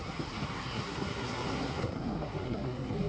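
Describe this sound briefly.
John Deere 6930 tractor's six-cylinder diesel engine running steadily under load while pulling a reversible plough through the ground.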